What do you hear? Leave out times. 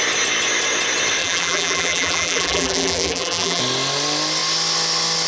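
Two-stroke engine of a gas-powered concrete cut-off saw running steadily after a choked start.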